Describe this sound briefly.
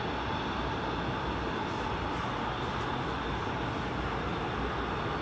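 AREX all-stop commuter train running, heard from on board: a steady rumble of wheels on rail.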